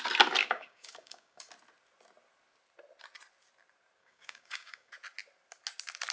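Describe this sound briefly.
Hands handling a plastic single-serve drink machine, with scattered plastic clicks and knocks and short rustles.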